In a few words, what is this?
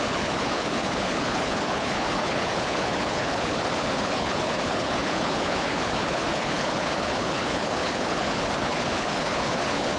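creek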